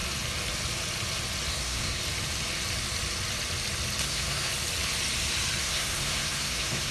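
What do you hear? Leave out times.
Diced raw red meat frying in hot oil in a frying pan.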